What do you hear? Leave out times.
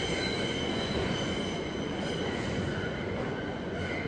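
Subway train running on the rails out of view.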